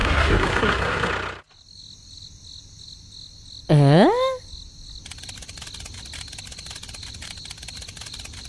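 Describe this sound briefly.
A small engine or motor running steadily.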